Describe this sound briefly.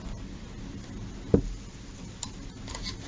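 Cola poured from an aluminium can into a glass, with a faint fizzing hiss.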